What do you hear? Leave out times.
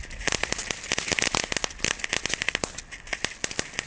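Small ground fountains (youth fireworks) burning.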